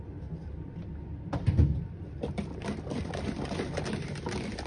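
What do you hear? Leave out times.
Wire balloon whisk beating pastry cream in a large aluminium pot, the wires ticking and scraping rapidly against the pot.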